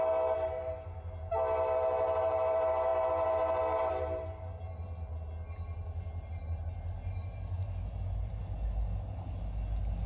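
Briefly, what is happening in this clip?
RJ Corman diesel locomotive air horn sounding the grade-crossing signal. It plays the tail of one long blast.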